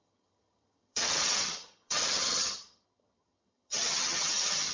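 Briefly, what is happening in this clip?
Umarex Legends M712 CO2 blowback BB pistol firing on full auto in four short bursts, each a rapid string of shots.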